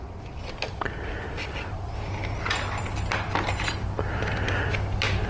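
Scattered light clicks and rustles of insulated wires being pressed into a plastic wiring channel, over a low steady hum.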